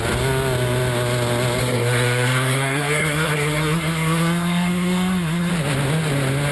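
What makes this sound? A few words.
kart engine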